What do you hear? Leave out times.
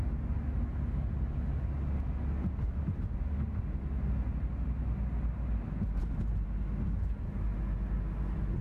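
Car driving along a road, heard from inside the cabin: a steady, loud low rumble of engine and tyre noise, with a few faint clicks.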